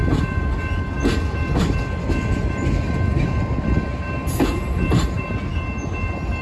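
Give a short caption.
Passenger railcars rolling past at low speed: a low steady rumble with sharp wheel clicks over the rail joints, often in pairs as each truck crosses a joint. A steady high whine of several tones runs underneath.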